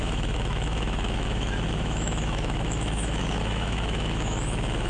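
Boat engine running steadily under way, with wind rumbling heavily on the microphone as the boat moves across open water.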